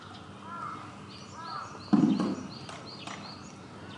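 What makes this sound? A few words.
bird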